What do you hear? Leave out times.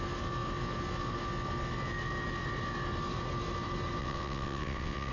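Air-conditioner condenser of a 4-ton R-410A system running.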